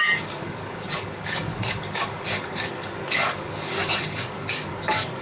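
A spatula stirring and scraping dry semolina in ghee around a ceramic-coated nonstick frying pan: a rhythmic rasping scrape of about three strokes a second as the semolina is dry-roasted. A short ringing clink sounds just after the start.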